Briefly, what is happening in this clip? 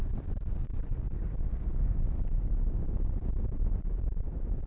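Airflow from paraglider flight buffeting the camera's microphone: loud, steady wind noise, mostly low-pitched.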